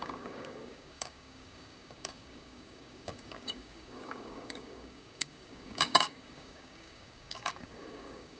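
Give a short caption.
Small fly-tying scissors snipping thread and fly materials: a series of sharp, irregularly spaced snips.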